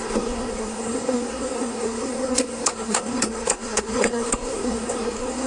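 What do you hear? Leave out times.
A honeybee colony buzzing steadily around an open hive.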